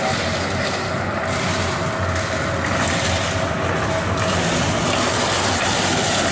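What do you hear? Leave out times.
TSM ARIA 240 electric street vacuum running, its suction making a steady rush of air with a faint steady whine. Dry leaves rattle and crackle as the hand hose sucks them up.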